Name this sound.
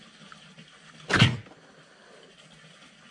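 hiss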